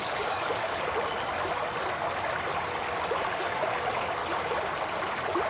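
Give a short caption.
Small, shallow mountain stream running steadily over gravel, a soft, even rush of water.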